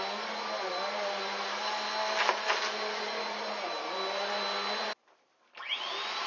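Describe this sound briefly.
Corded electric drill with a 3/4-inch bit boring holes through wooden 2x2s. It runs in long stretches that spin down, with a few short trigger bursts between them.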